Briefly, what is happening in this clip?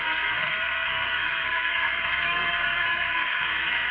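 Wheel Horse garden tractor running steadily under load while pulling a single-bottom plough through the soil, with a faint whine that wavers a little.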